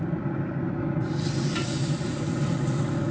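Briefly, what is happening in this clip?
A low steady rumble with a few clicks of metal tongs.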